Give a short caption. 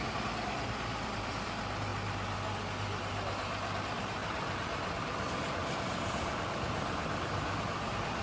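Heavy vehicle's engine running steadily with a low hum.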